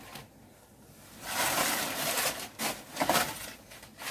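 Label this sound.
plastic bag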